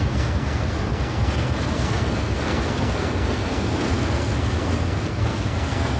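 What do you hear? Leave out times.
Double-stack intermodal freight train's well cars rolling past.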